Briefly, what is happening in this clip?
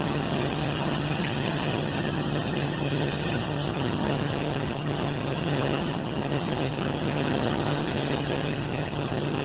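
Loaded BOXN open freight wagons rolling past close by: a steady, continuous noise of steel wheels running on the rails.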